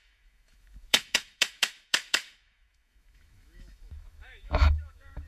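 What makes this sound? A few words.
pistol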